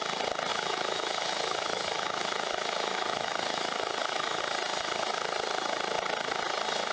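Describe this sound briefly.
Airbus H135 (EC135) twin-turbine air-rescue helicopter running on the ground with its main rotor turning.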